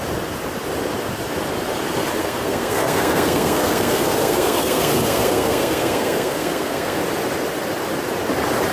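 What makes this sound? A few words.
ocean waves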